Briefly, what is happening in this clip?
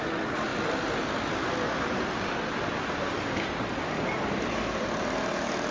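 City street traffic: cars driving through a junction over a steady traffic hum.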